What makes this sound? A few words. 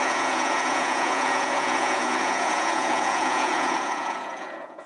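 electric motor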